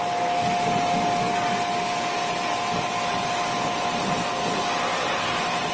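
MHLD 358C 1800 W electric pressure washer running, its high-pressure water jet spraying against the metal fins and copper coil of an air conditioner: a steady, even hiss with a steady whine.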